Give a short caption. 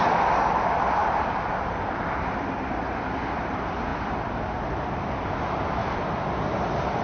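Airbus A350-1000 on final approach, its Rolls-Royce Trent XWB jet engines roaring steadily and growing louder as it nears.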